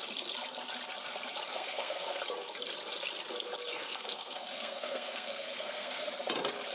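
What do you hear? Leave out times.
Kitchen tap running into a stainless steel sink, the stream splashing over raw chicken pieces being rinsed by hand.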